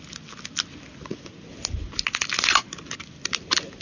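Clear tape being pulled from the roll and wrapped around a paper squishy, with scattered crinkling and crackling of the tape and paper, and a denser, louder burst of crackling a little past halfway.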